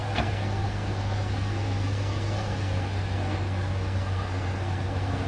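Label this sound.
excavator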